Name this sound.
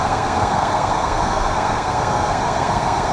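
river rapids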